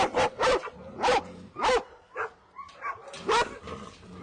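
Dogs in boarding-kennel enclosures barking repeatedly, about ten short barks at roughly two a second.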